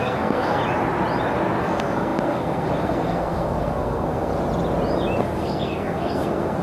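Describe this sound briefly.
Small birds chirping in quick, scattered clusters over a steady background noise. A few sharp clicks stand out.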